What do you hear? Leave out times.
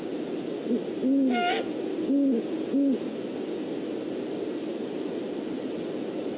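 Great horned owl hooting: two bouts of several deep hoots.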